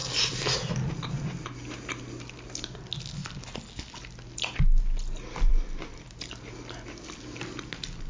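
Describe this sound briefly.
Close-miked biting and chewing of corn on the cob: irregular crunches of kernels and mouth sounds, over a faint steady low hum. Two dull thumps.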